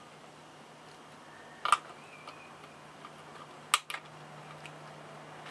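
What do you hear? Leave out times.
Scattered light clicks and taps from handling a glow plug relay's plastic housing and circuit board, about half a dozen over the stretch.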